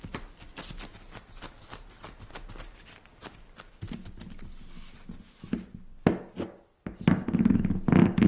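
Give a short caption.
Soft rustling and crinkling of plastic wrap and dough as gloved hands press tart dough into a fluted metal tart tin.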